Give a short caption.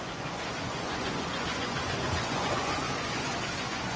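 Several toy electric trains running at once on three-rail track.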